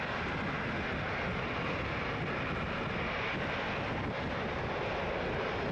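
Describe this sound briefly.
Departing Airbus A330-300's twin jet engines at takeoff thrust.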